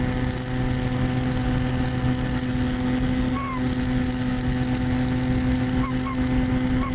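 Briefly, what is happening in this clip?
Electric motor and propeller of a Multiplex Easystar 2 model plane, heard from the airframe, running with a steady high whine.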